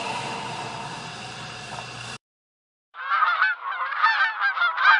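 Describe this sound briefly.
A run of separate animal-sound clips edited one after another.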